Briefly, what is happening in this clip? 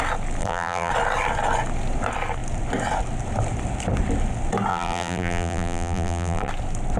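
A spoon stirring and scraping dry rice grains through hot oil in a stainless steel pan, with a light sizzle and scattered clicks of the spoon on the metal.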